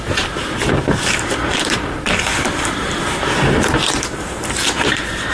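Hands handling a plastic bucket while working transfer tape off adhesive vinyl and rubbing it down: irregular small clicks and taps with soft rubbing and crackling between them.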